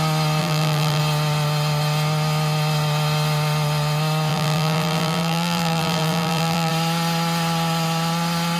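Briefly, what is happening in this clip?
Chainsaw mounted in a chainsaw mill running at full throttle, ripping lengthwise through a large log.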